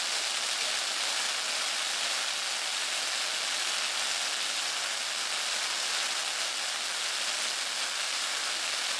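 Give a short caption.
Firework fountains and spinning wheels spraying sparks: a steady, dense hiss with no distinct bangs.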